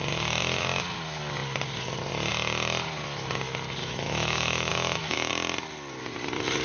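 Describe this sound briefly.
49cc side-hung brush cutter engine running at high revs.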